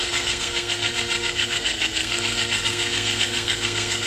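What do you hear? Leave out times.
Cordless drill motor and gearbox running, spinning a bit in the chuck.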